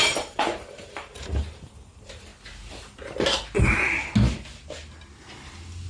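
Kitchen utensils being handled over a plate: a few light taps, then three sharper knocks between about three and four seconds in, as a spoon and sauce bottle meet the plate and worktop.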